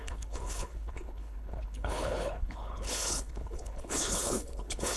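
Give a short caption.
A person slurping and chewing spicy instant noodles in broth.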